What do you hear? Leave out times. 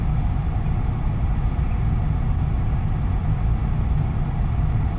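Steady low rumble of a vehicle.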